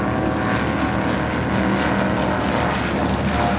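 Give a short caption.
High-performance offshore powerboats running past at speed, one after another.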